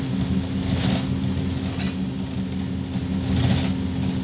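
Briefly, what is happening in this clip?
Wright StreetLite Max bus's DAF diesel engine running with a steady low drone, heard from inside the saloon as the bus drives along, with a few brief rattles from the bodywork.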